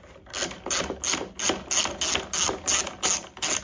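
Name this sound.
ratchet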